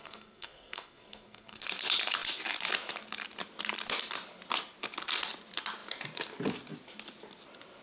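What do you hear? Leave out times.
Football sticker packet and stickers being handled.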